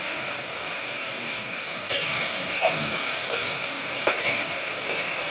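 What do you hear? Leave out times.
Metal spatula stirring potatoes frying in oil in a metal pot: a steady sizzle.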